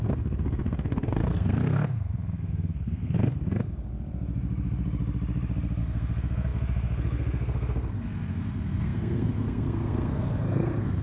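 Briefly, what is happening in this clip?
Quad bike (ATV) engines riding on a sandy track, the engine note rising and falling with the throttle.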